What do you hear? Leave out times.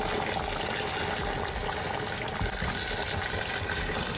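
Boiling water pouring in a steady stream into a hot stainless stockpot of seared chicken pieces, splashing and bubbling as it fills the pot.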